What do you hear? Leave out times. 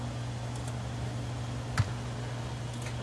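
A few scattered clicks of a computer keyboard and mouse over a steady low hum.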